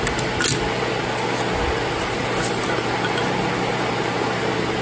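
Steady low hum of workshop background noise, with a single light click a little under a second in as a friction clutch plate is set into the transmission's clutch drum.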